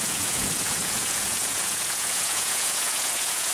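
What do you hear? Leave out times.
Heavy rain pouring down in a steady dense hiss.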